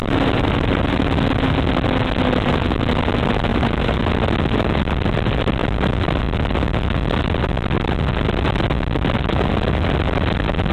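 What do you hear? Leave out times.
Sport motorcycle engine running at road speed, heard from an onboard camera under loud, steady rushing noise.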